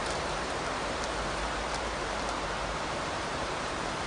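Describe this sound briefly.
Steady rain falling: an even hiss with many scattered sharp drop ticks, and a faint low rumble that swells and fades underneath at times.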